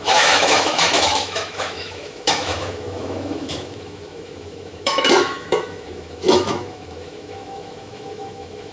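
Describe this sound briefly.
Pots, pans and cooking utensils clattering.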